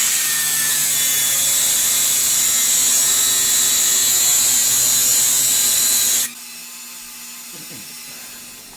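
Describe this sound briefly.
Rotary tool with a thin cutoff disc spinning.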